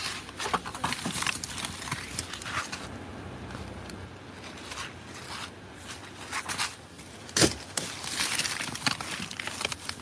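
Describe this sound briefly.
Plastic garbage bags rustling and crinkling as gloved hands rummage through a trash bin, with a few sharp knocks as items are shifted.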